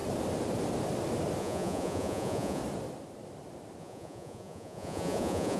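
Wind gusting in two surges, each lasting about three seconds, with a short lull between them.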